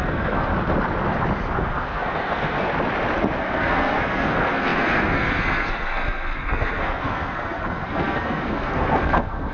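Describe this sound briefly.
Strong wind buffeting the microphone over the rush and splash of choppy water against the hulls of a Hobie Tandem Island sail-kayak sailing fast, with spray breaking over the bow.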